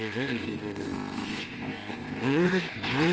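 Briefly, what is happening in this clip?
Dirt bike engine revving up and down.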